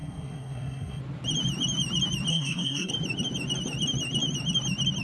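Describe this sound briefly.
Boat engine running steadily on deck.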